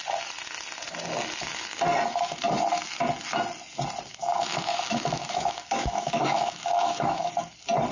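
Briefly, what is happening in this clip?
Green chillies and garlic cloves sizzling steadily as they fry in a frying pan, stirred with a spatula that scrapes against the pan in short, repeated strokes.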